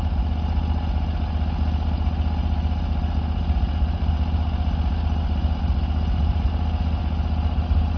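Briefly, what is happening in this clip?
Norwood HD38 band sawmill's gas engine running steadily as the sawhead travels along a maple log, its band blade sawing off a board.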